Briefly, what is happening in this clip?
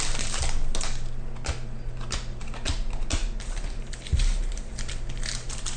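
Foil wrappers of Bowman Chrome trading card packs crinkling and tearing as they are ripped open by hand.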